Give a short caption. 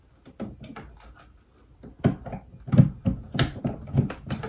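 Irregular knocks, clicks and rustles of objects being handled and set down.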